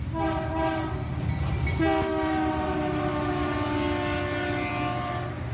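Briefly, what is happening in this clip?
CN freight train: the diesel locomotive's horn blows a long blast, a short one.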